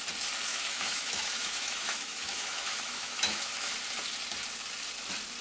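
Spinach sizzling in hot oil in a pan as it wilts down, a steady frying hiss with a few sharp clicks a second or two apart.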